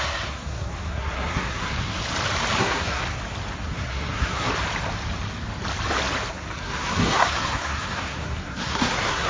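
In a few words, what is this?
waves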